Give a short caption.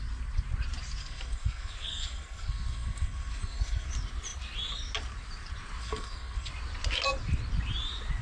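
Scattered metallic clicks and taps of hand tools working on an engine, with a few short bird chirps over a steady low rumble.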